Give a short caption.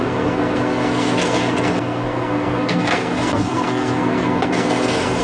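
Home freeze dryer running with a steady hum.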